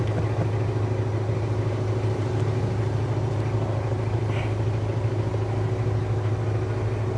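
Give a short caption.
Steady low mechanical hum that does not change in pitch or level.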